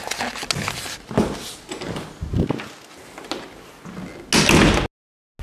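Scattered soft knocks and rustling indoors, then one loud half-second burst of noise about four seconds in that stops abruptly.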